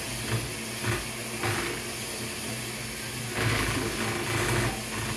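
Electric stand mixer running with a steady hum, beating powdered sugar into butter for buttercream in a glass bowl. Several brief knocks and scrapes against the bowl come through over it, the loudest a little after three seconds in.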